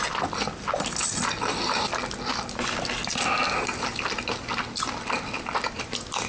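Close-up chewing of a mouthful of crispy breaded pork katsu filled with melted cheese: a steady run of short crunching clicks and wet mouth sounds.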